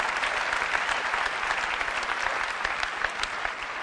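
A large audience applauding, a dense, steady clapping that eases off slightly near the end.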